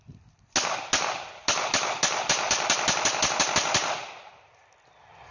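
Beretta PX4 Storm .40 S&W pistol fired rapidly: two shots about half a second in, then a fast string of more than a dozen shots over about two seconds, the echo fading after the last.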